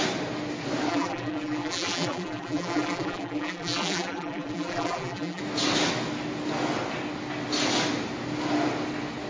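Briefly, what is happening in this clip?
Paper straw making machine running.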